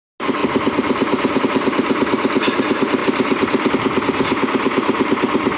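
Concrete mixer's engine running steadily with a rapid, even chugging beat of about eight beats a second.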